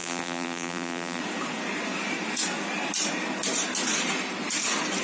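Steel spoon scraping and clinking against a steel tea strainer as it presses the boiled spices to squeeze out the last of a herbal decoction (kashayam): a string of short metallic scrapes and clinks at irregular intervals.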